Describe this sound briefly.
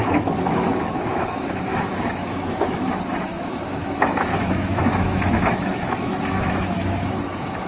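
Liebherr R 966 hydraulic excavator's diesel engine running steadily under load through a dig-and-load cycle. Louder bursts of scraping and clattering come from the bucket working earth and rock.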